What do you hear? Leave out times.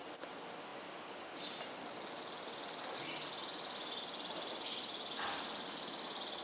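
Blue-faced parrotfinch singing.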